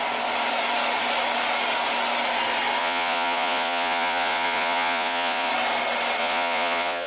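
Handheld hair dryer running steadily, a rush of blown air over a steady motor hum. It is switched off about six and a half seconds in, and the sound dies away as the motor winds down.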